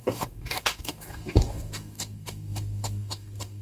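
Ink blending tool dabbed quickly against the edges of a folded paper pocket: a fast run of light taps, about five or six a second, with one heavier thump about one and a half seconds in.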